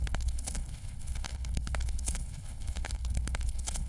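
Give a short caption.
Crackling static over a steady low hum.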